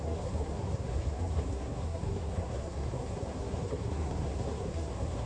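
Steady rain, with a low rumble underneath.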